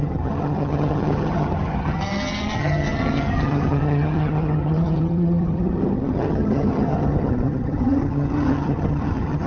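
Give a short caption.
Honda NSX V6 engine heard from inside the cabin, driven hard around a track: the pitch climbs under acceleration, drops, and climbs again.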